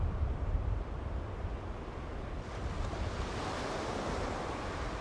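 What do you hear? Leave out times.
Ocean surf on a sandy beach, a steady wash of breaking waves with strong wind buffeting the microphone in gusty low rumbles.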